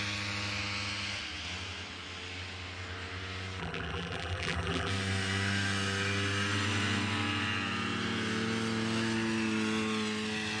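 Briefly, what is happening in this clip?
Several vintage two-stroke snowmobile engines running at race speed, their pitches rising and falling as the sleds circle and pass.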